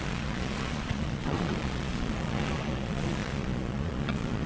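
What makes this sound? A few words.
background noise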